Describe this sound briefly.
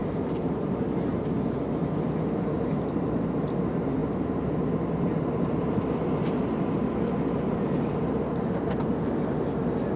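Steady cabin noise of an Airbus A320 in flight, a dense low rumble of engines and air, with a few faint ticks.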